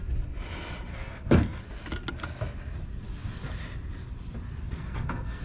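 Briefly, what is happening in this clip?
Scattered metal knocks, clunks and clicks as a replacement 3 hp electric blower motor is handled and fitted into its mount inside a fan coil unit cabinet.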